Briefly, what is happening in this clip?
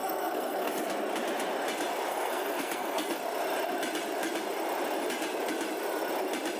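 ChS4T electric locomotive and passenger train passing. First heard approaching.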